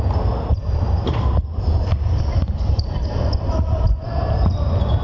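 Several basketballs bouncing on a wooden gym floor, with irregular, overlapping thuds several times a second, echoing in a large sports hall over a steady low hum.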